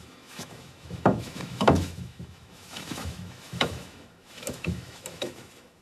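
A run of irregular wooden knocks and thumps, about ten of them, the loudest about one and one and a half seconds in.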